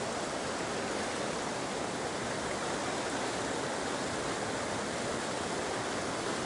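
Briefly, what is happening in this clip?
Mountain stream rushing over boulders in white-water rapids, a loud steady rush.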